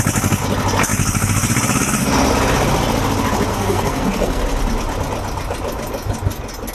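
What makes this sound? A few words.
tractor engine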